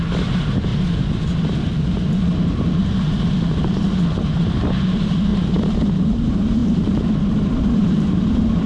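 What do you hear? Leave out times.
Mountain bike's knobby tyres rolling over a sandy dirt track, a steady low drone, with wind buffeting the microphone.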